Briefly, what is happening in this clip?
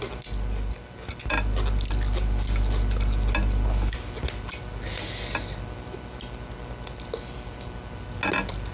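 Close-miked eating by hand: chewing and wet mouth clicks and crackles as a mouthful of rice with stink bean and mushroom sambal is eaten, with light clinks of fingers or food against the plate. A low hum comes and goes underneath.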